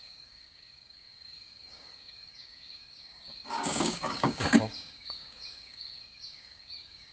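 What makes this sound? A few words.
insects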